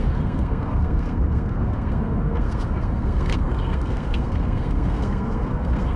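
Cats chewing and licking soft wet food from steel dishes: short, scattered wet clicks and smacks over a steady low rumble.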